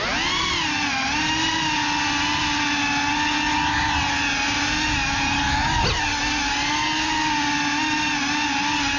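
FPV drone's electric motors and propellers whining steadily, heard from on board the drone. The pitch swoops up and down briefly near the start and again about five and a half seconds in as the throttle changes.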